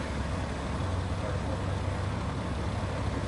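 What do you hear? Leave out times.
Steady low rumble of idling diesel fire engines.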